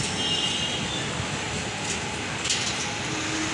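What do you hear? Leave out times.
ICF passenger coaches rolling past a platform: a steady rumble of wheels on rail, with a few sharp clanks and two brief high squeals.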